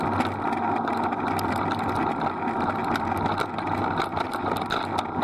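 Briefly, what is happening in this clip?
Steady rushing noise of wind on the microphone and wheels rolling over the dirt and leaf-covered trail as a dog-pulled rig moves at speed.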